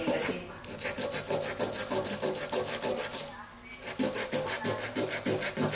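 Sandpaper rubbed by hand over the metal outside of a small cauldron in quick back-and-forth strokes, scuffing the surface for a repair; the strokes pause briefly a little past halfway and then resume.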